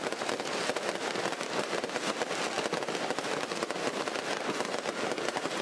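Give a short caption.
Daytime fireworks going off in a continuous, dense barrage of crackling bangs without let-up.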